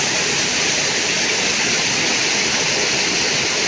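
Steady rush of flowing water in a rocky mountain stream, with a small waterfall running just upstream.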